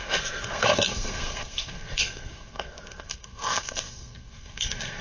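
Plastic wrapping on a small box of faucet washers being torn and crinkled open: scattered crackles and rustles, with a louder rustle about a second in and a sharp click just after two seconds.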